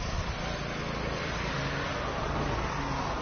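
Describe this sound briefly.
HMT 2522 diesel engine fitted to a boring machine, running steadily.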